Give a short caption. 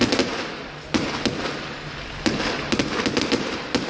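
Professional firework display: many sharp bangs and cracks going off in quick, irregular succession, some in tight clusters.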